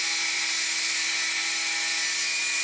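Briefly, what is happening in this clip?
Handheld angle grinder cutting into metal tubing: the motor runs steadily at high speed over a hissing grind.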